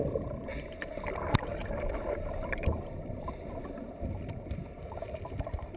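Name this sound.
underwater water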